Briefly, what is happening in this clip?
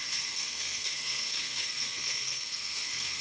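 Large vertical band saw running and ripping planks lengthwise: a loud, steady high-pitched hiss of the blade cutting through wood, its level pulsing quickly and regularly.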